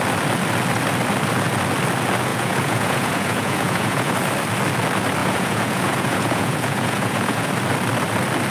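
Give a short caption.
Steady hiss of rain falling on water and the surroundings, even and unbroken, with no distinct drops or knocks.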